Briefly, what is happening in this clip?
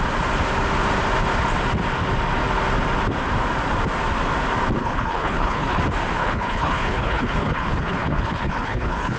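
Steady road and wind noise of a moving car, heard from inside the car.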